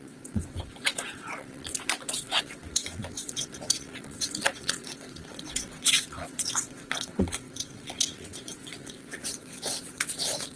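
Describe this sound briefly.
Close-miked chewing of a mouthful of butter chicken, with many small wet mouth clicks and smacks at an irregular pace.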